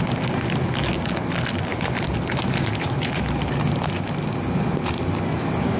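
Plastic piping bag crinkling and clicking as it is handled and filled with meringue, a scattered run of small crackles over a steady low hum.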